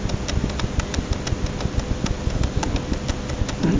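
Light, irregular clicks and ticks, several a second, over a faint steady hum.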